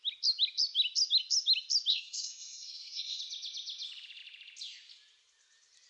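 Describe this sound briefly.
A songbird singing.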